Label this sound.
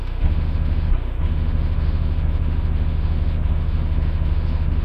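hum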